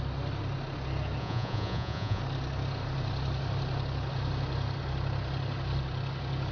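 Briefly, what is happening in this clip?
Diesel farm tractor engines running steadily as a low drone while the tractors work through a flooded, muddy field.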